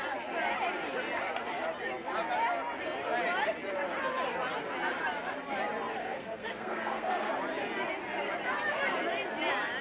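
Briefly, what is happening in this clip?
Many people talking at once: steady, overlapping crowd chatter with no single voice standing out.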